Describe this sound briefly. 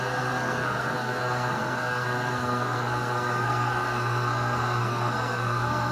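Silvercrest stand mixer's motor running steadily as it kneads a yeast dough, an even hum with several held tones and no change in speed.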